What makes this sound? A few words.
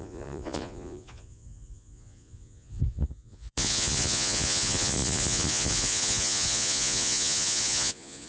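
pressure cooker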